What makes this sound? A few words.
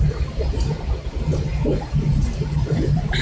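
furnace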